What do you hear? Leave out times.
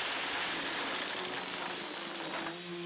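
Bissell vacuum cleaner running with a steady motor hum.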